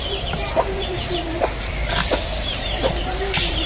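Domestic chickens clucking, short calls coming roughly every second, with faint bird chirps. A single sharp knock sounds near the end.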